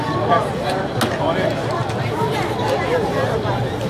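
Indistinct chatter of people talking around the group, with a single sharp click about a second in.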